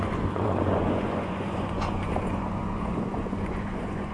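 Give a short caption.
Steady low engine hum with wind buffeting the microphone.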